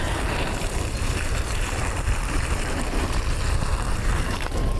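Water pouring steadily from a watering can onto garden plants, stopping shortly before the end, over a low rumble.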